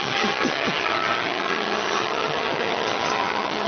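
Racing sidecar outfits' engines running hard through a corner, several machines at once, their pitch rising and falling gently as they pass.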